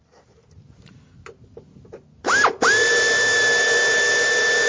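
Pneumatic air drill drilling a hole in the aluminium skin of a Cessna 172 door. The trigger is blipped about halfway in, then the drill runs at a steady high whine with air hiss for about three seconds and dips slightly just before it stops. Light handling clicks come before it.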